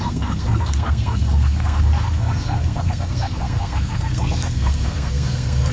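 Several guinea pigs chewing and crunching fresh vegetables, with a quick run of small crunching clicks, over a steady low hum.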